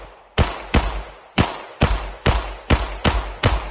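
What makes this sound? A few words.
pistol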